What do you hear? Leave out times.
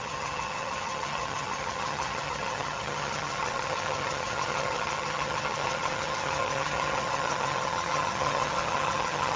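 Diesel engine of a 1988 Kenworth-badged Volkswagen 13.210 cab-over wrecker truck idling steadily.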